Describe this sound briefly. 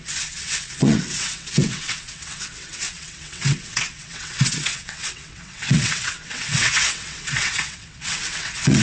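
Kitchen knife chopping shiitake mushrooms on a newspaper-covered worktop.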